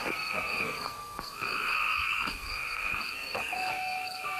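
Night chorus of crickets and other insects: steady high trilling with a faster pulsing chirp above it, about five pulses a second, and a lower steady trill joining near the end. Scattered crunching footsteps on gravel.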